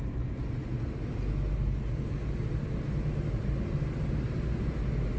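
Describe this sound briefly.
Steady low rumble of engine and tyre noise inside a moving car's cabin, tyres running on wet asphalt.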